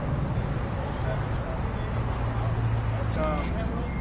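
Propane-powered Toyota forklift engine running steadily, a low drone that rises a little in pitch for a second before settling. Near the end a reversing beeper starts, short high beeps under a voice.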